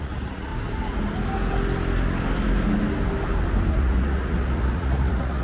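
City road traffic: vehicles passing with a low engine and tyre rumble that grows louder after about a second. A few faint short tones sound above it.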